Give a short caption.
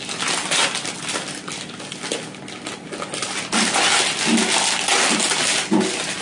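Packaging crinkling and rustling as the parts of a sink drain plumbing kit are unwrapped, with scattered louder crackles.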